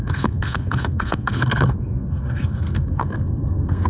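A tarot deck shuffled by hand: a quick run of sharp card flicks and snaps through the first two seconds, then a single snap a little past three seconds in.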